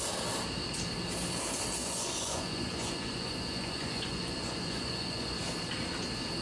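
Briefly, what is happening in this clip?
Noodles being slurped from a bowl of kimchi stew, two long hissy slurps.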